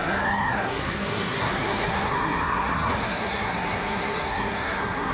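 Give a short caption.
Electric motor and propeller of an RC plane whining in flight, heard from a camera on the plane, with steady wind rush.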